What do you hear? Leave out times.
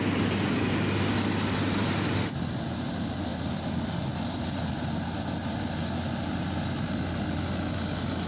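Tractor engine running steadily under load while driving a straw reaper through wheat stubble: a constant low engine hum under a broad rushing noise from the machinery.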